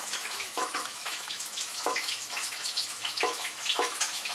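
A spatula scraping dry-roasted cumin seeds and whole spices off a tawa into a steel blender jar: about five short scrapes and knocks, with the seeds pattering into the jar over a steady hiss.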